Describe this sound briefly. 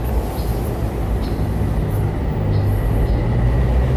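Steady low rumble of a moving vehicle.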